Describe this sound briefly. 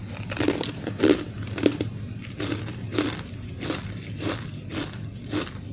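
Chunks of frosty refrozen ice being bitten and crunched in the mouth.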